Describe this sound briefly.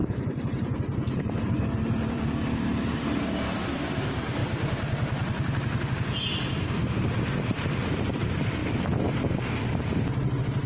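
Motorcycle engine running steadily while riding along, with a constant rush of road and wind noise.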